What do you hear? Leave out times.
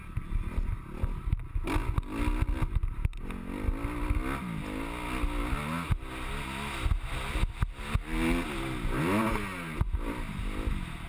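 Motocross bike engine ridden hard around a dirt track, its pitch rising and falling over and over as the rider opens and closes the throttle and changes gear, with wind buffeting and knocks over the bumps.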